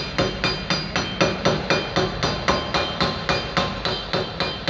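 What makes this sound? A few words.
hammer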